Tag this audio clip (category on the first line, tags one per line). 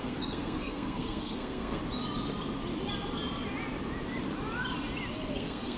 Soundscapes > Nature
raspberry-pi
nature
data-to-sound
alice-holt-forest
field-recording
Dendrophone
modified-soundscape
soundscape
sound-installation
weather-data
natural-soundscape
artistic-intervention
phenological-recording